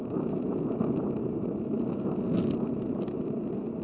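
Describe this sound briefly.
Steady road and traffic noise heard from a moving bicycle, with scattered clicks and rattles.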